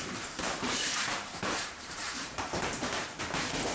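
Boxing gloves landing during sparring: an irregular run of sharp smacks and thuds, a few each second, in a small room.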